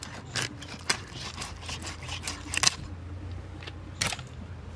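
Pieces of a large silver carp being cut on a boti blade: a string of irregular sharp clicks and cuts, loudest as a pair near the three-second mark and again about four seconds in.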